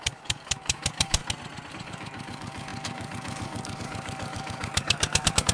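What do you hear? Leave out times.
Kubota ZT180 single-cylinder diesel engine running with a fast, even chugging pulse.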